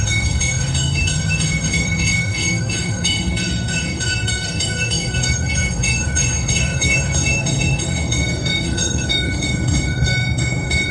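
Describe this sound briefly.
Steady low rumble of the Great Lakes freighter Arthur M. Anderson's machinery as it passes close by, its pitch wavering slowly, with thin steady high tones above it.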